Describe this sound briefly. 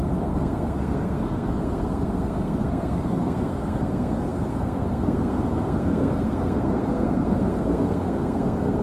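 Harbour tugboat's diesel engines running.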